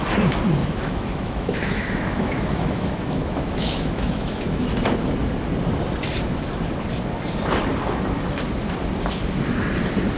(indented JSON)
{
  "title": "Dom, Altstadt-Nord, Köln, Deutschland - Im Kölner Dom | in the Cologne Cathedral",
  "date": "2013-06-25 19:21:00",
  "description": "im Dom an einem Teelichfeld, ab und an fallen Münzen in einen Opferstock, Teelicher fallen herunter, abgebrannte Lichter werde beräumt und neue aufgestellt, ein Baby quengelt | in the cathedral beside a field of candle lights, sometimes coins falling in a offertory box, candle lights falling down, burndt down lights are put away and set up new, a baby whines",
  "latitude": "50.94",
  "longitude": "6.96",
  "timezone": "Europe/Berlin"
}